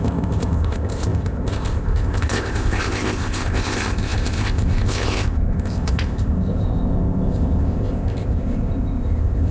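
Crinkling and scratching of a new ABS sensor and its cable being handled in gloved hands, with many small clicks, for about six seconds, then quieter handling noise over a steady low rumble.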